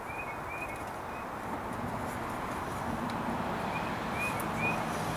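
A small bird chirping in two short runs of about three high notes each, over steady background noise.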